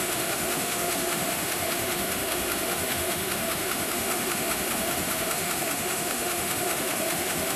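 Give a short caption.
Hightex 7273PLK heavy-duty computerized pattern sewing machine stitching a box-X pattern through four layers of heavy webbing, with a steady, rapid, even needle rhythm.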